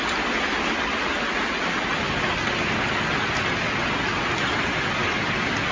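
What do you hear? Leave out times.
Steady rain falling, an even hiss with faint scattered ticks of individual drops.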